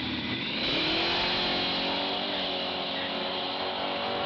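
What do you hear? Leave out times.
1968 Plymouth Road Runner's 426 Hemi V8, built for drag racing, running at the starting line.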